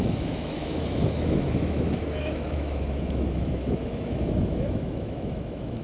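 Wind buffeting the microphone of a handlebar-mounted camera on a moving bicycle, a steady low rumble mixed with road noise.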